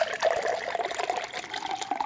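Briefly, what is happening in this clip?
A carbonated drink poured from a can into a drinking glass close to the microphone, splashing and fizzing, the pitch of the fill rising slowly as the glass fills. The drink has gone partly flat.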